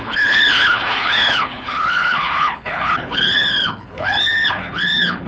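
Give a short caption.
A woman screaming again and again.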